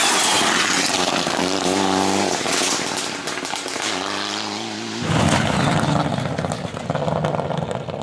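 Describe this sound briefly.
Mitsubishi Lancer Evo IX Group A rally car's turbocharged four-cylinder at full throttle, its revs climbing and dropping back many times as it shifts up through the gears.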